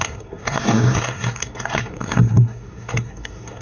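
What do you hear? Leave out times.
Thin plastic bags crinkling, with small clicks and taps as bagged gel-polish bottles are handled and set down on a table.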